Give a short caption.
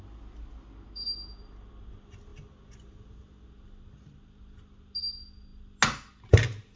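Irregular small clicks and taps of hand tools working on a Samsung Galaxy A03s phone during disassembly.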